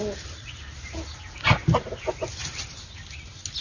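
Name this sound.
chicken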